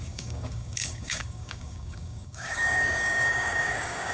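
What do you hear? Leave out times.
A few small clicks and snaps from handling the phone's small parts.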